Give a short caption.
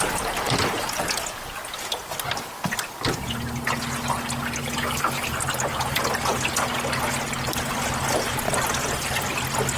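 A johnboat's motor humming steadily as the boat moves along, with water trickling and lapping at the hull.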